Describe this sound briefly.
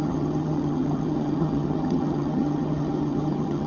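Cabin noise of an Airbus A310-325 taxiing, heard inside the cabin: its turbofan engines and air systems making a steady drone with a constant low hum.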